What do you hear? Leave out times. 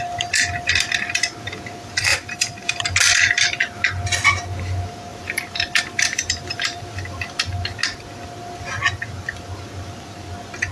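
Small clicks and taps of a screwdriver and hard plastic parts as a model train passenger coach is taken apart by hand.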